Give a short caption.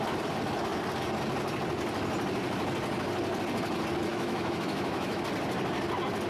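Big Thunder Mountain Railroad mine-train roller coaster running on its track, heard from aboard as a loud, steady rumble of the train.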